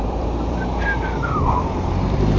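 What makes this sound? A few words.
whistling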